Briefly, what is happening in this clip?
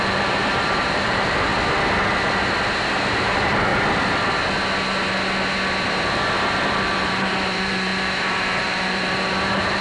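Electric motor and propeller of an AXN Clouds Fly Floater RC plane, heard from a camera taped to the plane's nose, running steadily in flight as a loud drone with a constant hiss. Its pitch drifts slightly up and down with the throttle.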